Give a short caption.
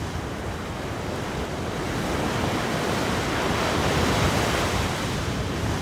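Ocean surf.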